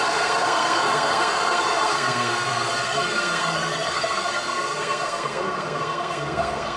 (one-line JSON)
{"title": "Rte des Bruyères, Longuenesse, France - Longuenesse - Pas-de-Calais - Centre de Détention", "date": "2022-05-12 12:05:00", "description": "Longuenesse - Pas-de-Calais\nCentre de Détention\nintérieur cellule", "latitude": "50.73", "longitude": "2.25", "altitude": "71", "timezone": "Europe/Paris"}